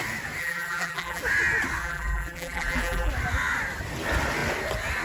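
A flock of crows cawing over and over, many calls overlapping.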